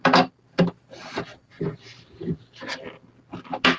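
Handling noise as a loudspeaker is fitted onto its mounting studs inside a wooden radio cabinet: scattered light knocks, rubs and rustles of the metal speaker frame and hardware against the wood, with one sharp click about four seconds in.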